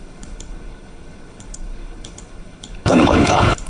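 A handful of faint, sharp computer-mouse clicks, spaced irregularly over about three seconds. A louder, noisy sound follows about three seconds in.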